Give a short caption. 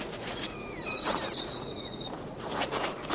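Keas pecking and rummaging at a canvas camera bag: scattered light taps and rustles.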